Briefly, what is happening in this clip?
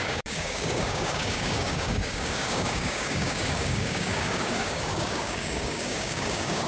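Small sea waves breaking and washing up a sandy beach in a steady rush.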